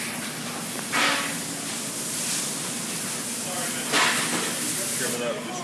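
Steady background hum with a constant low tone, broken twice by a short hiss: once about a second in, once about four seconds in.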